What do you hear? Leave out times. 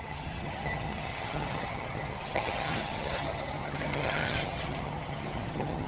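1/8-scale electric RC off-road buggies racing round a dirt track: a steady whir of motors, drivetrains and tyres, with now and then a rising whine as a car accelerates.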